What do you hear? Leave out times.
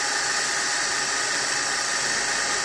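Metal lathe running with a boring bar cutting into an aluminium motorcycle crankcase, enlarging the cylinder opening for a big-bore piston. A steady machine sound with several steady tones, taking off sealant along with the metal.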